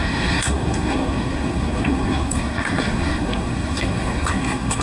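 A person chewing raw whole shrimp, shells and all, with scattered small crunches and clicks; the sharpest crack comes about two thirds of a second in.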